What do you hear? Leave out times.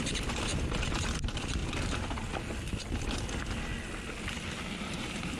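2019 Vitus Dominer downhill mountain bike descending a rocky dirt trail at speed: tyres rattling and crunching over rocks, with constant clatter and knocks from the bike.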